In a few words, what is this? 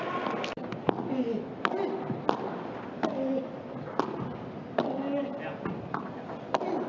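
padel ball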